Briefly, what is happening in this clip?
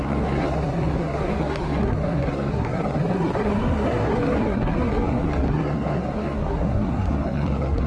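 Helicopter rotor and engine noise, a steady drone that holds, fading and returning at moments.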